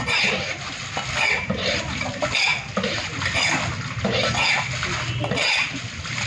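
Floodwater being bailed by hand with a plastic bowl and a steel plate: a scrape of the vessels on the wet floor and a splash as each scoop is thrown out, about once a second, six strokes in all.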